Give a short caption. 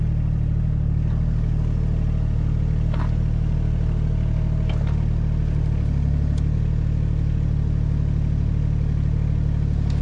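Mini excavator's engine running steadily under load while the bucket digs a trench, with a few short knocks and clicks as the bucket works the soil.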